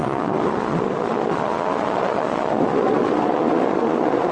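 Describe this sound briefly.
Storm surf breaking on a sandy beach, a loud continuous rush of waves, with wind buffeting the microphone.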